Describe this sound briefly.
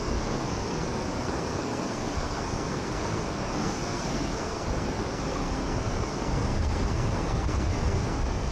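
Steady wash of sea surf against a rocky coast, with wind gusting on the microphone in uneven low rumbles now and then.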